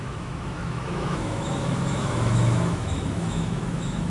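A steady low motor hum that swells about two and a half seconds in and then eases off, with faint high chirps repeating.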